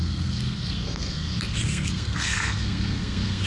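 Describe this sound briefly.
Short animal calls.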